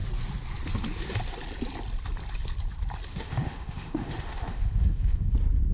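Hooked bass thrashing and splashing at the water's surface beside the boat as it is reeled in, in a run of quick sharp splashes; a low rumble joins about four and a half seconds in.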